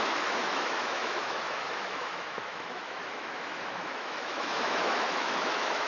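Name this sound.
sea waves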